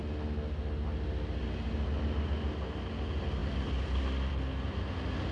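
Light plane's piston engine and propeller droning steadily, heard from inside the cabin.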